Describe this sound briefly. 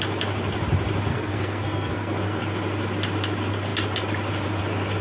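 Steady low mechanical hum in a small room.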